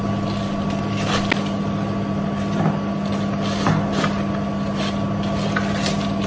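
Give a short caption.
Paper wrapping and jute twine being handled and tied round a bouquet: soft rustles and scattered clicks.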